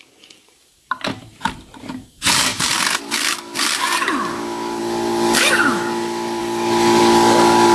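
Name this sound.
impact wrench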